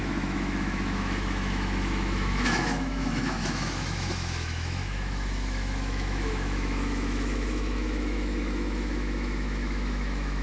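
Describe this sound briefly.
Compact tractor engine running steadily as the front-loader tractor drives with a bucket of rock.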